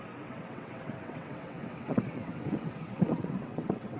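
Giant pendulum amusement ride in motion, a steady rumble. About halfway through comes a run of short, sharp knocks and clatters as the spinning gondola sweeps in close.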